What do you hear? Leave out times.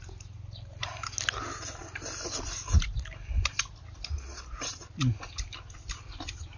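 A person chewing and biting food close to the microphone, eating duck and mushroom soup, with many irregular small smacks and clicks.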